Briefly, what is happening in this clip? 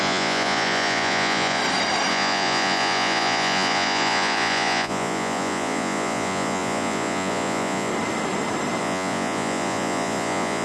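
Fighter jet engines running on the flight line.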